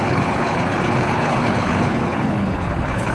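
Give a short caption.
Semi tractor's diesel engine running steadily.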